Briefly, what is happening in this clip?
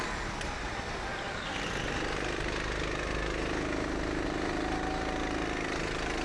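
Four-stroke rental kart engine running hard.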